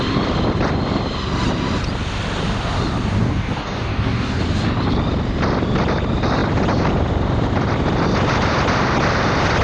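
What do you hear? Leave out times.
Honda VFR800 motorcycle's V4 engine running as it rides between lanes of traffic, mixed with steady wind rush on the helmet-camera microphone.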